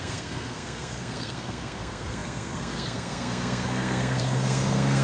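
A motor vehicle's engine drawing near, its low hum growing steadily louder over the last two seconds above a steady traffic rumble. A few faint, short, high ticks come now and then.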